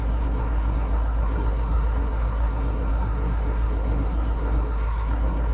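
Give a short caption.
Universal U650 tractor's four-cylinder diesel engine running steadily under load while pulling a plough, heard from inside the cab. A steady high whine sits over the deep engine rumble.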